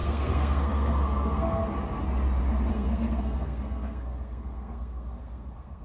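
Canadian Pacific diesel locomotive, the train's rear pushing unit, passing close by: deep engine rumble with steel wheels running on the rails, loud at first, then fading steadily over the last few seconds as it moves away.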